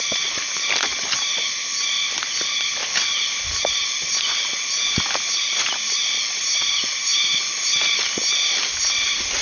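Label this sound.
insects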